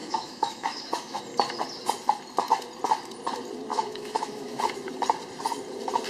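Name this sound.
horse hooves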